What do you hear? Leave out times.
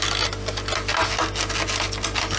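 Hard plastic parts of a Dyson DC25 vacuum cleaner being worked by hand, rustling and scraping with a handful of sharp separate clicks, as the hose and its plastic tabs are pushed and levered against the body.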